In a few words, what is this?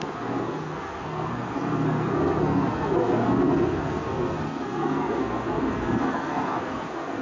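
propeller aircraft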